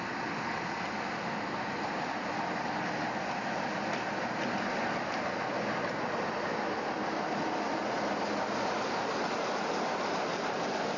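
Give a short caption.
BR Class 45 'Peak' diesel-electric locomotive D123 approaching with a train of coaches.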